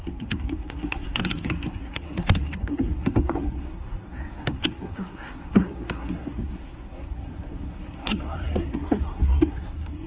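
Irregular sharp clicks and knocks, with voices talking in the background and a steady low rumble.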